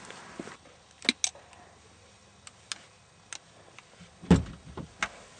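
Car door heard from inside the cabin: a few light clicks, then one heavy thump about four and a half seconds in, with smaller knocks just after, as the driver's door is opened and shut.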